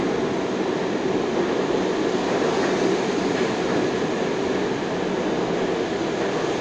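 Stainless-steel New York City subway train running past a station platform: a steady noise of wheels on rail and car motors.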